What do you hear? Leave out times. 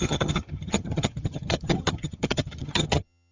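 Hammer driving a steel chisel into a brick wall to cut a groove.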